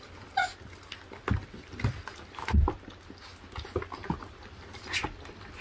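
26-day-old puppies chewing and tearing at raw meat and rib bones, with scattered small clicks and knocks. A brief rising squeak comes about half a second in, and a low thump near the middle.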